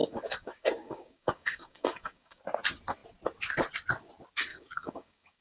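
Close-miked eating sounds: a string of irregular wet smacks, crunches and cracks as food is bitten, chewed and pulled apart by hand, thickest about three and a half seconds in.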